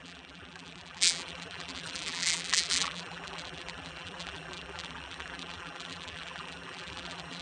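Ferro rod struck with a steel striker over a tinder bundle: one sharp scrape about a second in, then a quick run of shorter scrapes and crackles as the tinder catches, over a steady hiss.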